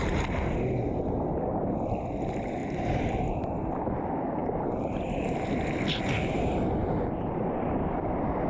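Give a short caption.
Seawater rushing and splashing close to the microphone as a surfer paddles a surfboard out through choppy ocean water.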